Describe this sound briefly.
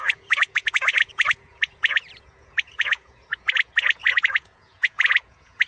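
Quail calling.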